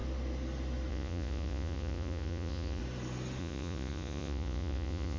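John Deere 1025R compact tractor's three-cylinder diesel engine running steadily at working speed while it powers the backhoe digging. It makes an even low hum with a steady higher tone held over it.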